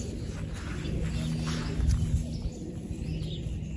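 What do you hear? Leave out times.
Pigeon loft ambience: faint bird calls and a few soft knocks over a steady low hum.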